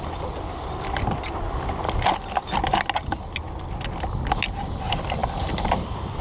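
Irregular metal clinks and rattles from a paramotor harness's buckles, carabiners and riser hardware as the pilot walks over grass, with wind rumbling on the microphone.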